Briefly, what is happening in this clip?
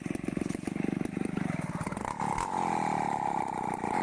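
Stihl 070 two-stroke chainsaw running at idle.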